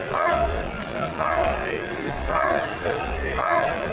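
German Shepherd Dog barking at a helper in the blind, one loud bark about every second, four in all. This is the hold-and-bark of IPO protection work.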